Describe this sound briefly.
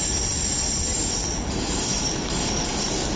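An electric commuter train runs into the station, its wheels squealing in thin high tones over the rumble.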